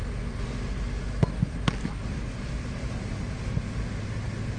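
Soccer balls being kicked in goalkeeper shot-stopping drills: a few sharp thumps, the loudest about one and a half seconds in, over a steady low rumble.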